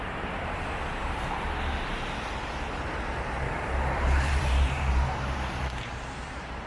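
Wet-street ambience with a steady hiss of rain and traffic. A low vehicle engine rumble swells for about a second and a half, around four seconds in, then fades.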